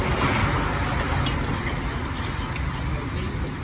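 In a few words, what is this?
tongs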